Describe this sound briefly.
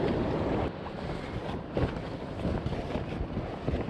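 Mountain stream water rushing steadily, with wind buffeting the microphone and scattered short knocks and rustles of handling.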